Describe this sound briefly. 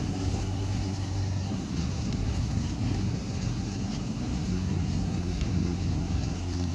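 Steady engine hum and tyre noise heard from inside a moving car on a wet road, with rain hissing and pattering on the car and the windscreen.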